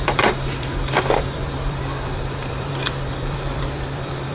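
A few short metal clinks and taps from a pulley installer tool's bolt and parts being handled at the power steering pump, the loudest about half a second in, over a steady low hum.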